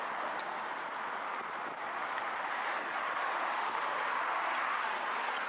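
Steady roar of freeway traffic, mostly tyre noise, close by and unbroken.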